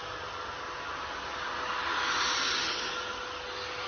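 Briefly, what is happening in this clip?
Filter Queen Majestic canister vacuum running with a steady whine and rush of air through its hose.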